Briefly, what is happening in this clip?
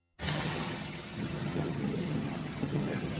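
Heavy rain falling steadily onto standing water and mud walls.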